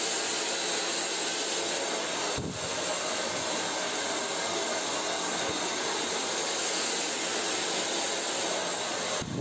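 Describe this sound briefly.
Handheld hair dryer blowing steadily at close range, a loud even rush of air, with a few brief dips in level as it is moved about the hair.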